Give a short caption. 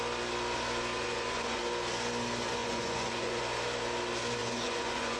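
Bench-top combination belt and disc sander running steadily with no wood against it: an even motor hum with a whirring, rushing noise over it.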